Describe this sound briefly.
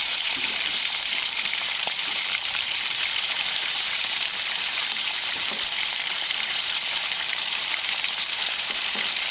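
Hot oil sizzling steadily in a large iron karahi as food deep-fries, with faint ticks of a ladle in the oil.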